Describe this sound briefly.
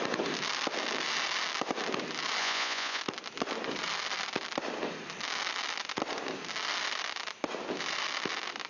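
A 20-shot consumer firework cake firing.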